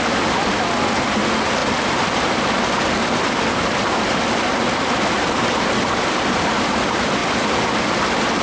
猴洞坑溪, 礁溪鄉白雲村 - stream
stream, waterfall
Zoom H2n MS+ XY
Yilan County, Taiwan, 7 December, 13:10